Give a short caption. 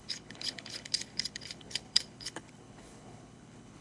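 Steel clamp-kit studs being threaded into a coupling nut by hand.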